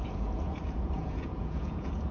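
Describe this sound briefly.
People chewing and biting into food, with small scattered clicks of mouth and food sounds, over a steady low hum in a car cabin.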